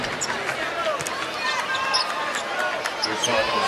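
Basketball arena sound during a stoppage in play: crowd chatter and murmur, with a few short knocks and squeaks from the court.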